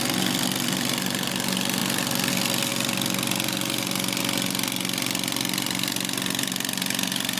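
Small garden tractor engine running steadily with a pulsing note as it pulls a weight sled down a dirt track.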